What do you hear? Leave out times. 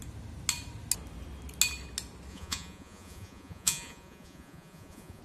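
Steel spoon clinking against a glass bowl while cream is spooned in and stirred.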